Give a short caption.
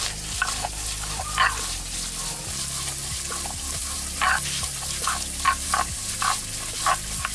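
A hand-held stone rubbed and pounded on a flat grinding stone (sil-nora), crushing green chillies, garlic and cumin seeds.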